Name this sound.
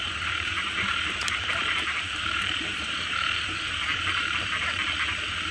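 frog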